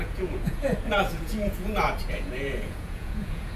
婦聯公園, Taipei City, Taiwan - Two elderly
Songshan District, Taipei City, Taiwan